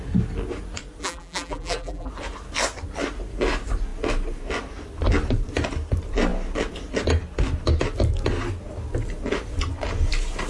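A bare hand mixing and squeezing basmati rice with curry gravy, close to the microphone: a dense, irregular run of soft wet squishes and small clicks of fingers and grains.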